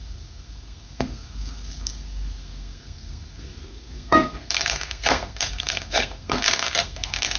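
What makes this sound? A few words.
slime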